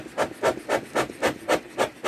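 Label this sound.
bee smoker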